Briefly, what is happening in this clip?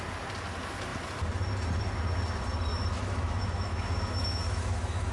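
Steady traffic rumble and street noise.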